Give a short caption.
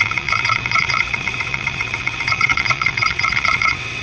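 Kalok KL-320 MFM hard drive running with its cover off.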